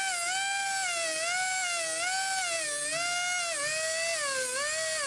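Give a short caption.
Handheld rotary grinder with a sharpening stone, running at high speed against the teeth of a sawmill band blade.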